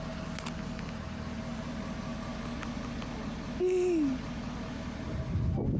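A vehicle engine running with a steady low hum. A single click comes under a second in, and a brief tone falling in pitch about four seconds in.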